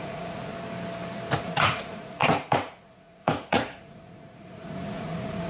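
Slime popping as fingertips press and poke into it: six sharp pops in three quick pairs, between about one and a half and four seconds in, over a steady background hum.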